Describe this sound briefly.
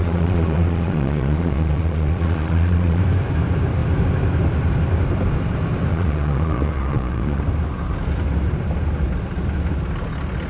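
A four-wheel drive crawling down a loose, rocky hill track on engine braking. The engine and drivetrain make a steady low drone, with rough noise from the vehicle working over the rocks.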